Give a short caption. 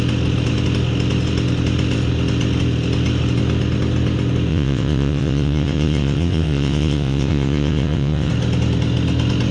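An engine runs steadily at a low drone throughout.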